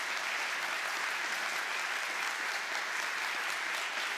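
Audience applauding steadily at the end of a conference talk.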